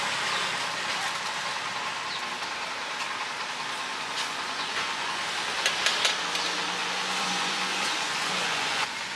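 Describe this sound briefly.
Steady street traffic noise, with a few short knocks and rustles from charcoal and plastic bags being handled at a charcoal grill. The background noise jumps up or down abruptly several times.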